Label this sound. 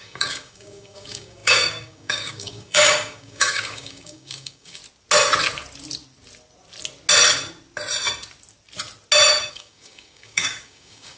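spoon and bowl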